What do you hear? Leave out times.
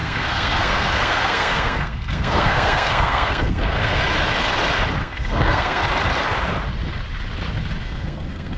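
Skis hissing and scraping over firm groomed snow while skiing downhill, with wind rushing over the microphone underneath.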